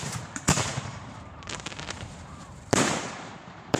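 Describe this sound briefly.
Aerial firework shells bursting overhead.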